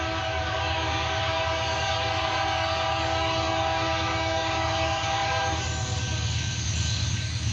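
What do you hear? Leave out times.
Freight train rolling past with a steady rumble of cars on the rails. A locomotive air horn sounds several blasts over it: a long one, a short one.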